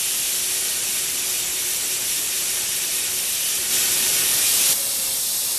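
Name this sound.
angle grinder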